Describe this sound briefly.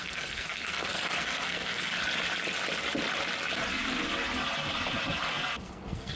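Water running from a tap in a steady stream.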